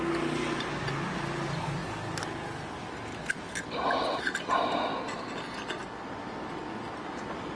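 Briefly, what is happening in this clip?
Steady background hiss.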